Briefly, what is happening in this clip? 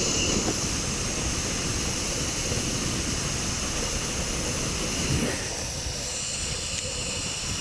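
Zip-line trolley running fast along a steel cable, its wheels giving a steady high whine over loud wind rushing across the microphone.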